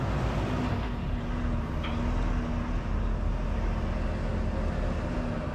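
Semi truck's diesel engine running steadily, heard from inside the cab as the truck moves through a yard: a continuous low rumble with a steady hum.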